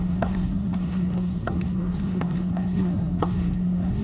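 Marker writing on a laminate school desk: short strokes of the felt tip against the desktop, a few a second, over a steady low hum.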